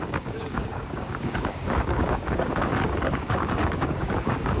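Wind buffeting the microphone aboard a speedboat under way, over a steady low rumble from the boat running.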